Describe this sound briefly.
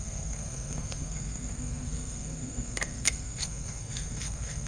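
Scattered light metallic clicks and taps as a steel brush-cutter blade and its retaining nut are handled and fitted onto the cutter head, over a constant high trill of crickets.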